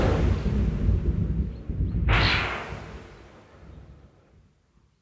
Huldange, Luxemburg - Huldange, evening atmosphere with bells
Abendstimmung im Ort. Der Klang eines Flugzeuges das am Himmel lang zieht, Kühe und Schafe muhen und mähen, Kinderstimmen, Vögel und die Glocken der Kirche.
An evening atmosphere of ther town, A plane passing by in the sky, cows and sheeps, childrens voices, birds and the bell of the church.